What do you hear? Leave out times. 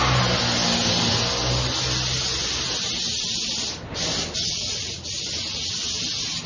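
Gravity-feed air spray gun hissing steadily as UV clear coat is sprayed onto a sanded headlight lens.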